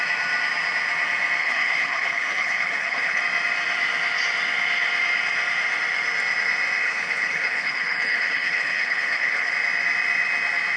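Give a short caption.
HO-scale model train of cabooses rolling along layout track.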